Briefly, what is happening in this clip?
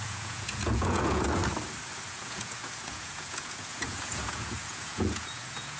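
Light rain falling, with scattered drops ticking and a low steady hum underneath.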